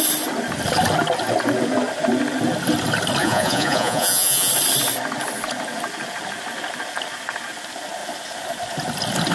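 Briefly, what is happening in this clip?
A scuba diver's regulator breathing underwater.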